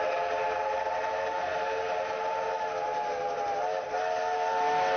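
A train whistle sounding a long, loud chord of several steady notes over the hiss and rhythmic chuff of a moving train. The whistle breaks briefly about four seconds in, then cuts off.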